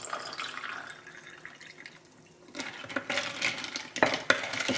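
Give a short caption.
Iced tea being made in a tall drinking glass: ice cubes clinking against the glass, water poured over the ice.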